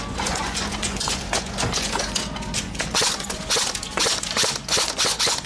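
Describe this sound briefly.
Airsoft electric guns firing in bursts: a fast rattle of sharp clicks that keeps going with short pauses.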